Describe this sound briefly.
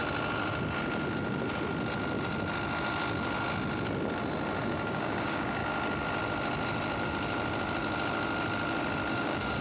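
Engine idling steadily, with a constant high whine over it.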